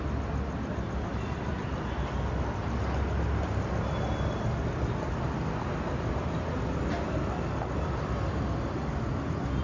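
Steady outdoor din dominated by a low rumble of road traffic, mixed with background crowd chatter.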